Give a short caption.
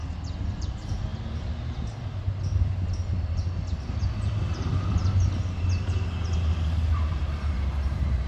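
Steady low outdoor rumble of traffic and wind.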